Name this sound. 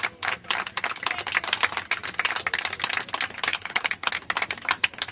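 applause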